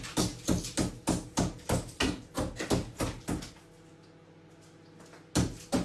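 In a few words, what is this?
hammer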